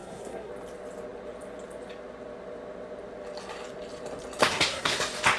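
Ice water being drunk from a tipped-up bowl: quiet slurping over a faint steady hum, then a run of loud sharp noises about four and a half seconds in as the ice slides down to the mouth and gets bitten.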